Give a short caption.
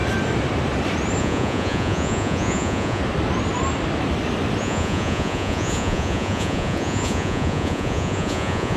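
Steady rush of surf and wind, with a small bird repeating short, high chirps again and again over it.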